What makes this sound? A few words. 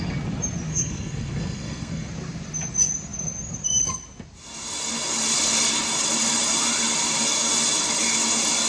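steam locomotive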